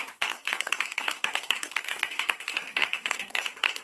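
A small audience applauding: many hands clapping quickly and unevenly, the claps overlapping throughout.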